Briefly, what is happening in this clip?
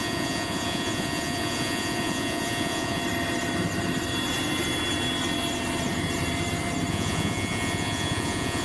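Helicopter running steadily, its rotor and engine noise heard from on board with a constant whine over it.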